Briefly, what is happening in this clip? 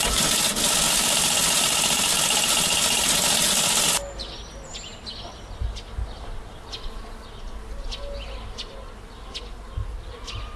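Spring garden ambience: bees buzzing, with small bird chirps and a low rumble underneath.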